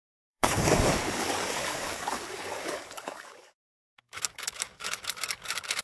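A sudden loud rushing noise that fades over about three seconds and cuts off, then after a short gap a quick run of sharp clicks lasting almost two seconds.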